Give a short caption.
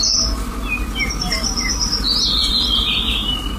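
Small birds chirping and twittering on and off, short high calls in quick runs.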